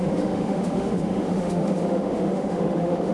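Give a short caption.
Steady cabin noise of an Airbus A319 taxiing, heard from a window seat: an even hum of the jet engines at taxi power.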